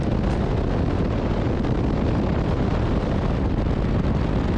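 Bass boat running at speed: loud, steady wind rush buffeting the microphone over the outboard motor's drone.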